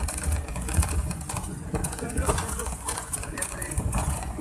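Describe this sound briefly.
Ride inside a moving vehicle on a wet road: a steady low engine-and-road rumble with tyre hiss and scattered clicks and rattles, with indistinct voices now and then.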